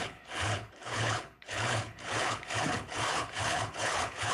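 Husqvarna chainsaw's skip-tooth chain pulled by hand along the bar in quick, even strokes, about two or three a second: a rasping scrape of the chain over the bar. Possibly a little grit and debris is in the bar groove.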